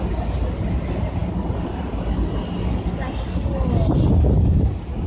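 Outdoor background noise: a steady low rumble like wind on the microphone, with faint voices in the background and a louder burst of voices about two-thirds of the way in.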